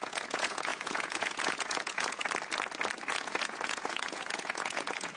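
Crowd applauding at the end of a speech, the clapping starting abruptly and going on steadily.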